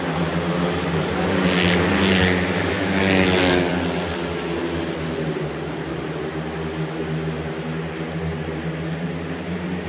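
Speedway motorcycles racing around a dirt oval at high revs, the engines' pitch rising and falling through the turns. They are loudest as the bikes pass close, between about one and a half and three and a half seconds in, then settle to a steadier drone as the pack moves off.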